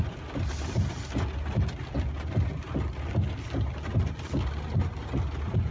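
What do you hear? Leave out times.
Inside a truck cab while driving in the rain.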